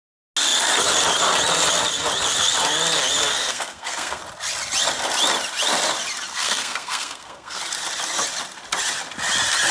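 After about a second of silence, an Arrma Infraction RC car's electric motor and drivetrain gears whine and whir loudly as it drives on loose dirt, rising and falling with the throttle.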